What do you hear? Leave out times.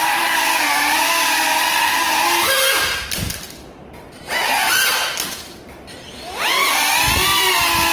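Small FPV quadcopter's motors and propellers whining, the pitch wavering up and down with the throttle, flown on broken propellers.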